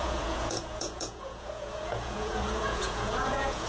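A steel spoon clinking against the cooking pot three times about a second in, while stirring thick besan kadhi at the boil. Faint voices follow in the background.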